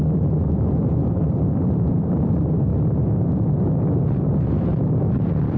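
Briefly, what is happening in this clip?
Biplane's piston engine running with heavy wind rush over the airframe, a steady low hum under a rushing noise.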